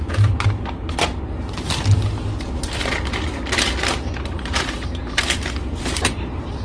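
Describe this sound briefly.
Plastic film packets of cottage cheese crinkling and rustling as they are squeezed out into a plastic bowl, with irregular sharp clicks and taps, over a low hum.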